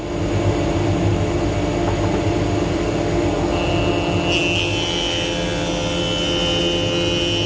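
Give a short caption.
Felder Hammer A3 31 jointer-planer running while a softwood board is face-jointed over its cutterhead. The cutting comes in three passes, a higher, harsher sound over the steady motor hum.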